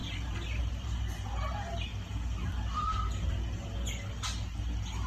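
Steady low hum of aquarium equipment, with a few faint short chirps and a single sharp click about four seconds in.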